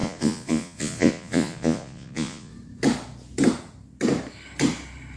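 Rapid, regular chopping blows on wood, about three strikes a second with a brief pause near the middle, from a blade cutting up felled trees and branches.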